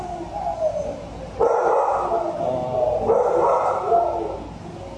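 Many dogs barking at once in shelter kennels, overlapping in waves of a second or two, with some drawn-out sliding cries among the barks.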